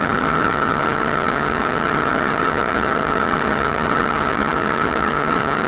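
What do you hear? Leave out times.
Steady engine and road noise of a vehicle cruising at highway speed, with a steady high-pitched whine running over it.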